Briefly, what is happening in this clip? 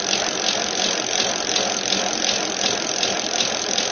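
Bicycle freewheel ratchet clicking in a rapid, even ticking as the bike coasts, over a steady high hiss.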